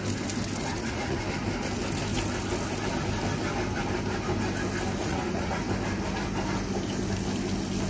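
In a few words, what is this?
motor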